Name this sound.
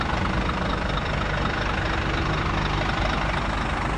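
truck engine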